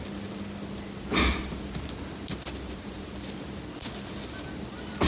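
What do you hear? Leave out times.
Small metal binder clip worked in the fingers.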